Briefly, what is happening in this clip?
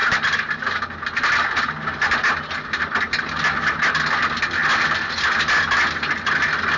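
Suzuki Swift 1600 N2 rally car at speed, heard from inside its caged, stripped cabin: the 1.6-litre four-cylinder engine running under dense rattling and clatter.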